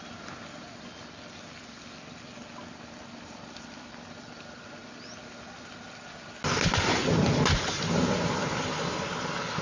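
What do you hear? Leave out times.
Plastic disposable lighters bursting in a fire with sharp bangs.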